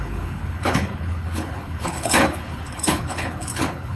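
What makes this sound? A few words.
metal tools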